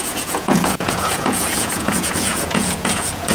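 Chalk writing on a chalkboard: a series of short, light scratching strokes with an occasional sharp tap as a word is written out.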